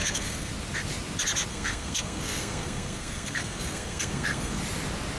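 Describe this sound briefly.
Felt-tip marker pen drawing on paper.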